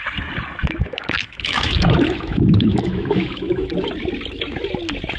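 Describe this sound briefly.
Swimming-pool water heard with the microphone underwater.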